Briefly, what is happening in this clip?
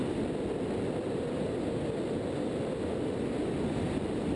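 Piper J3 Cub's engine and propeller running steadily in flight, mixed with heavy wind rush over the outside camera's microphone.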